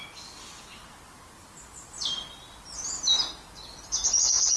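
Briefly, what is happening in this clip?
Woodland songbirds singing.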